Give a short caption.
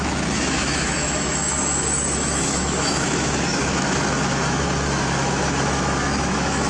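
Diesel engine running steadily at an even low speed, a constant low hum.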